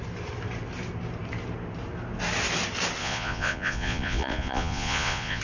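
Thin plastic carrier bag rustling and crinkling as a cat moves around inside it, busiest from about halfway through. Two short, sharp cries stand out about four and a half seconds in.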